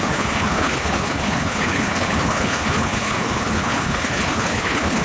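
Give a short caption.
Two-strand waterfall plunging into a rock pool.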